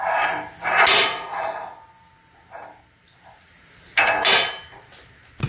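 A steel axle-jig bar being turned by hand inside a Ford 8.8 rear axle housing, to check whether the heat-straightened tubes line up. Two sharp metallic clacks, one about half a second in and one about four seconds in, with softer scraping around each, and camera handling noise near the end.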